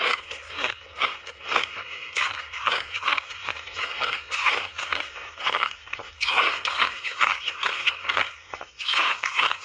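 Chunks of refrozen ice crunched between the teeth in rapid, irregular chews, several crunches a second.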